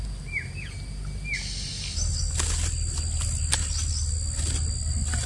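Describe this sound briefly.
Rural outdoor ambience.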